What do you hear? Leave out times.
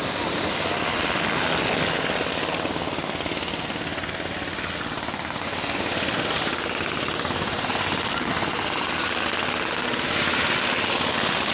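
Sikorsky UH-60 Black Hawk helicopter flying with a Humvee slung beneath it: steady rotor and turbine engine noise that grows louder as it comes closer.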